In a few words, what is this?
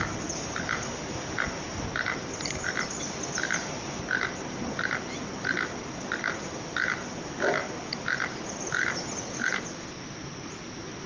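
toucan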